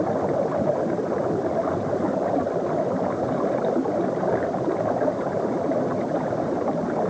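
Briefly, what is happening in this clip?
Steady rush of churning water.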